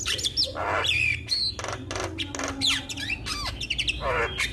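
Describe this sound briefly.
Javan myna (jalak kebo) singing in full voice.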